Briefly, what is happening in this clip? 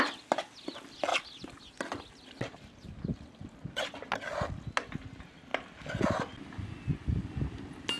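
Metal spoon scraping and clinking against a metal pan as a thick walnut and herb filling is stirred.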